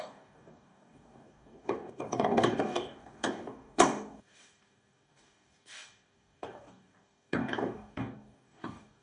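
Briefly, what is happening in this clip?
Clunks, knocks and scrapes of a front coil spring and steel suspension parts being worked into place in a Saab 900's front wheel arch.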